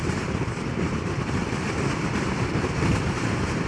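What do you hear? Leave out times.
Steady wind rush over the microphone and tyre noise from a Zero DSR electric motorcycle riding along a road, with no engine note.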